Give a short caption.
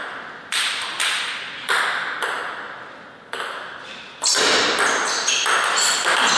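Table tennis ball clicking on the table and off the paddles in quick rallies, with slower, spaced single bounces between points.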